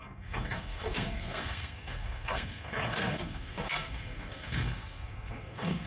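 Scattered metallic clinks and knocks of hand tools and steel lift-kit parts as a cross member is fitted and bolted under a truck, over a steady low hum.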